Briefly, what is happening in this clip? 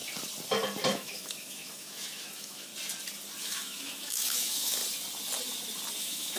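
Steady hiss of food cooking on an electric stove.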